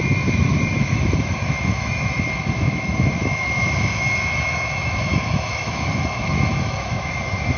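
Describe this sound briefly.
Airbus A320 airliner's twin jet engines running at taxi power.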